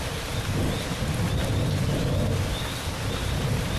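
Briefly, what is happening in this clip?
Steady rain falling, with crickets chirping in an even, repeating rhythm.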